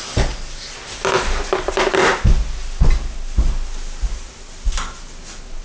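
A person getting up from an office chair and walking off across a wooden floor: a creak or two from the chair, then a run of dull footstep thumps about two a second, with a last few thumps about four and a half seconds in.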